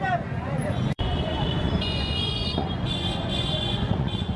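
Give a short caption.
Busy street noise: voices of passers-by over a steady rumble of motor traffic.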